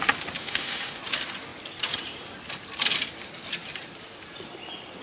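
Dry leaf litter and a fruit husk crackling and rustling as pigtail macaques shift about and handle food: irregular sharp crackles, a few louder than the rest.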